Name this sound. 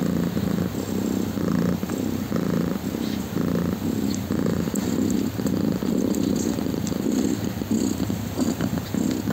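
cat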